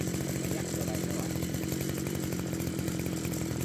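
Zenoah Komatsu CZE261H brush cutter's 26 cc two-stroke engine running at a steady idle.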